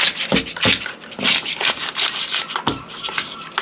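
Irregular scratchy scraping: hardened expanding foam being scraped out of the gap at the edge of a window frame.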